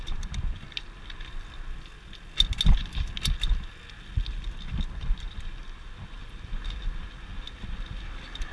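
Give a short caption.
Bicycle rolling along a concrete sidewalk: steady tyre and wind noise, broken by thumps and rattles as the wheels cross joints and cracks.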